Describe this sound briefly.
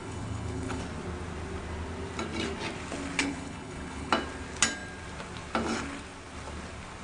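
Medu vada deep-frying in hot oil, sizzling steadily.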